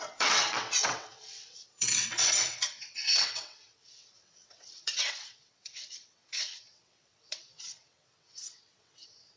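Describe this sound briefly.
Metal spoon scraping and knocking against a pan and a steel thali as thick, sticky peanut-and-caramelised-sugar chikki mixture is scraped out onto the plate and pushed together.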